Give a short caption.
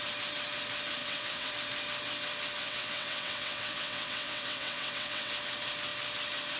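Shop vacuum running with a steady whine, its suction driving a Lego two-cylinder oscillating vacuum engine whose plastic pistons and parts rattle and rub in a fast, even rhythm.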